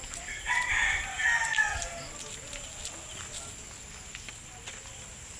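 A rooster crowing once, starting about half a second in: one call of roughly a second and a half that drops in pitch at the end.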